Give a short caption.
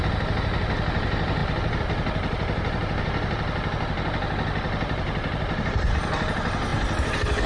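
Motorcycle engine running steadily at low revs, with a few short sharp knocks and clicks.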